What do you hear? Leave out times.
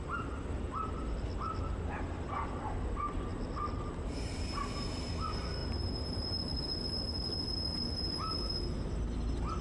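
JR Kyushu 415 series electric train rolling slowly into the platform with a low rumble.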